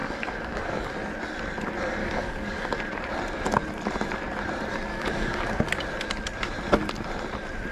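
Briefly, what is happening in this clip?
Enduro e-bike on a trail: steady tyre and wind noise with a constant high whine from the pedal-assist motor, and scattered sharp knocks and clicks as the bike rattles over bumps.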